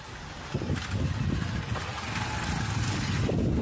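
A small motorcycle's engine running as it rides past close by, growing louder toward the end.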